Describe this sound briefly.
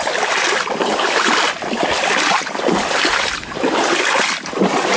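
Legs in rubber waders wading through shallow tidal water.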